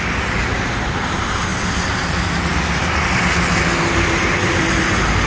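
Road traffic: a car driving past on the road, its tyre and engine noise growing louder toward the end.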